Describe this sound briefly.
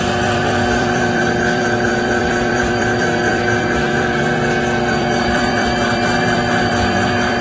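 ChefWave Milkmade nut milk maker running its self-clean cycle.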